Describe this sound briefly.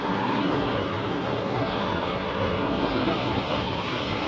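Steady noise of a passenger ferry underway, heard from its open deck: engine drone mixed with rushing wind and water.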